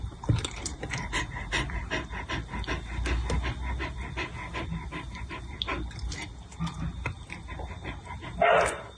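An eight-day-old Irish Terrier puppy breathing quickly, with faint snuffles and small mouthing clicks. One louder, short snuffle comes about eight and a half seconds in.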